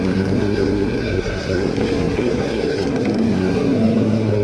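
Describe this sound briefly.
Linhai 300cc ATV engine running while being ridden.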